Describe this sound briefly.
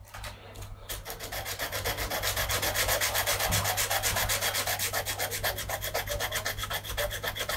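Quick back-and-forth hand sanding of a bamboo hulusi part.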